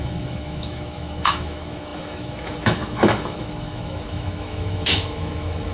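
A few sharp clicks and knocks from hands handling a Platinum Sultan MA-350R power amplifier, then a louder sharp click about four and a half seconds in as its front-panel power switch is pressed on. A low steady hum lies underneath.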